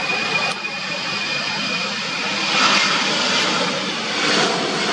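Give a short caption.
Twin-engine UPS cargo jet at takeoff thrust.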